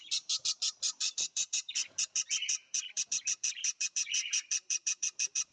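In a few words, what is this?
budgerigar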